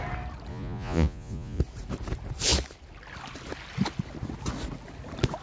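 Shallow seawater splashing and sloshing in short irregular bursts, with one louder splash about two and a half seconds in, as a hooked fish thrashes at the surface and people wade through the shallows.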